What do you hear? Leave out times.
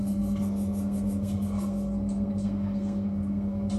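A steady low hum with a fainter higher tone above it, and a few faint clicks scattered through.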